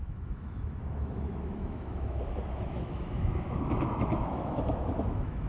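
A rush of noise that swells to a peak about four seconds in and then eases, over a steady low rumble of wind on the microphone.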